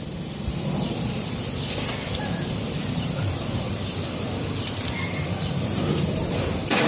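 Steady high-pitched chirring of insects such as crickets or cicadas. A brief loud noise breaks in near the end.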